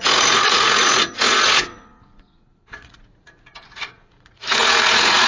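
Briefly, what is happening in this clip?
Cordless impact driver hammering nuts tight on the exhaust pipe flange.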